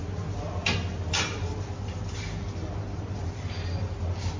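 A hand-held scrubbing pad rubbed across glazed wall tiles, wiping grout haze off their faces in short swishing strokes. Two sharp clicks come about a second in, the second the loudest sound, over a steady low hum.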